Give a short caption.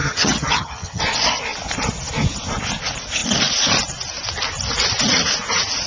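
American Staffordshire terrier snuffling and rooting at the ground while hunting mice: irregular short noisy sniffs and rustles.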